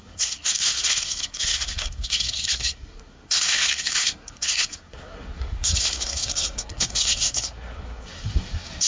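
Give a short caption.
Aluminium foil lining a baking tray crinkling and rustling as dough rolls are handled and set on it. It comes in several bursts.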